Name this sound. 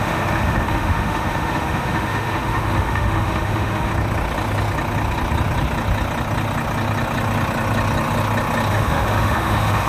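truck engine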